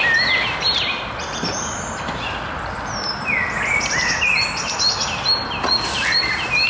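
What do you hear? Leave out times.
Several songbirds singing in woodland, overlapping chirps, quick repeated high notes and short falling whistles, over a steady faint hiss. A few sharp clicks come in between, from small items being handled.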